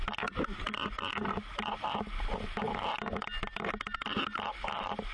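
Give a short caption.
Water rushing down a sloping rock slide while a board bumps and scrapes over the rock beneath a rider: a steady rush with a rapid, uneven clatter of knocks.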